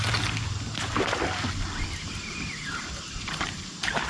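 Splashing of a hooked juvenile tarpon thrashing at the water's surface: a few sharp splashes, about a second in and again near the end, over quieter water noise.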